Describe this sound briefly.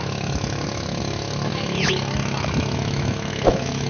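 Small racing boat's engine running steadily as the boat speeds across the water.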